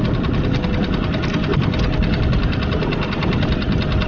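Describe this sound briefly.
A small motor running steadily.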